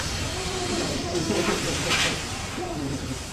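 A young woman whimpering on the edge of tears: a breathy, wavering cry with a sharper sobbing breath a little over one and a half seconds in.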